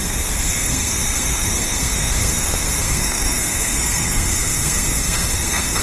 bicycle-parking area
愛知 豊田 noize
15 July